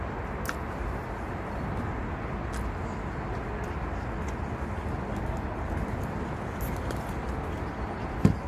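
Steady outdoor background rumble, with a single thump about eight seconds in.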